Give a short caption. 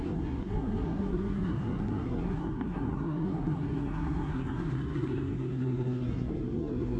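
Motorcycle engine pulling hard through the revs, its pitch climbing under acceleration and dropping sharply at gear changes several times, over steady wind rush.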